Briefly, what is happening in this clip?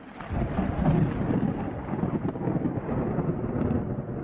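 Rolling thunder rumbling heavily.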